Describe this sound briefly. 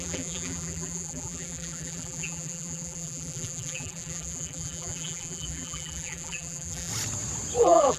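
Outdoor insect chorus.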